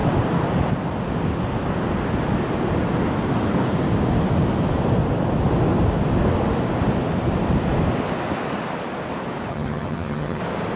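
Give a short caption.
Steady loud rushing noise of wind on the microphone, mixed with the engines of a Boeing 737 MAX 8 taxiing at low power.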